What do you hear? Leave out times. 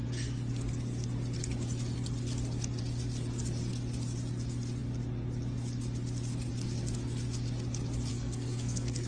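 Clear water beads crushed onto the brass pins of two kenzan flower frogs, with many fine, rapid crackles and ticks, over a steady low hum.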